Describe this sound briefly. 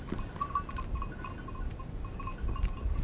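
A hunting dog's bell jingling in quick, even rings as the dog works through the brush.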